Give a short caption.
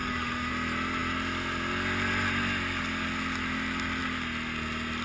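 Can-Am Outlander 800 Max ATV's V-twin engine running under throttle on the move.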